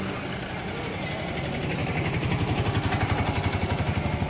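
Vehicle engines passing close in street traffic: a pickup truck first, then from about two seconds in the louder, fast, evenly pulsing engine of an autorickshaw driving past.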